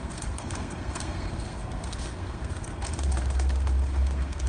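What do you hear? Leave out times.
Scattered small clicks and taps of hard plastic parts being handled as a plastic phone-mount bracket is fitted onto an LED light panel.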